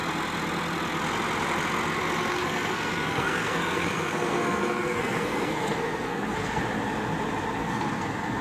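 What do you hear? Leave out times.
Massey Ferguson 385 tractor's four-cylinder diesel engine running steadily under load, driving a 60-blade rotavator that churns through the soil.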